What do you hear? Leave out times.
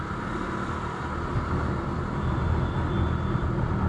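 Bajaj Dominar 400 motorcycle's single-cylinder engine running steadily while riding, with wind and road noise rushing over the microphone.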